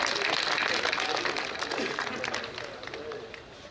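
Audience applauding, loudest at first and dying away over about three seconds.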